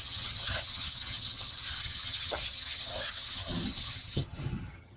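Hand-writing: a pen or marker scratching in quick, repeated strokes for about four and a half seconds, then a brief low thump.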